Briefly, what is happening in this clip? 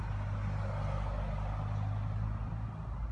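A motor vehicle driving past.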